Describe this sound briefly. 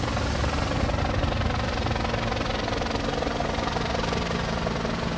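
Steady engine drone of slow-moving emergency vehicles: police motorcycles, a fire engine and SUVs rolling past at walking pace.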